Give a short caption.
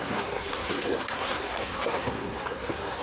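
Running water of a stream: a steady babbling trickle with many small splashes and gurgles.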